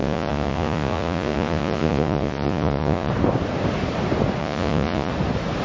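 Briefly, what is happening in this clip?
Rough sea surf breaking continuously against the shore, with wind buffeting the microphone.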